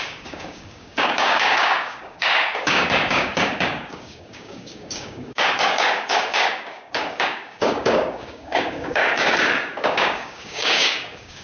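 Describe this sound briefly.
Laminate floor planks being knocked together at their joints: clusters of sharp taps and knocks, with stretches of scraping as planks are slid into place on the underlay.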